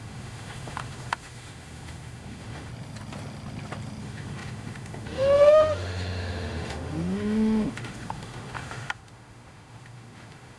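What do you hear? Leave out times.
Steers mooing.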